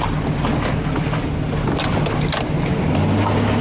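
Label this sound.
pickup truck engine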